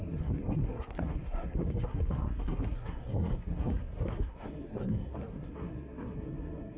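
Golden retriever galloping, its paws striking the dirt in a quick, uneven rhythm of about three or four footfalls a second, heard through a camera strapped to its back, with wind rushing over the microphone. The footfalls die away about five and a half seconds in.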